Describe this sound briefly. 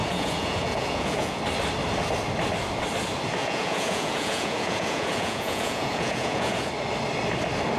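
JR Freight EF64 1000-series electric locomotive hauling a container freight train past at close range.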